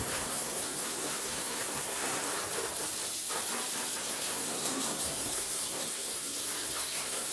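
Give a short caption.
Water jet from a hand-held hose spray nozzle hitting a car's bodywork, wheel and the concrete floor.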